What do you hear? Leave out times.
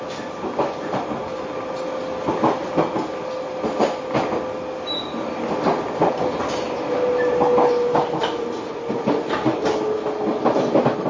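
Inside a JR Shikoku 8000 series electric express train running in to its terminal stop.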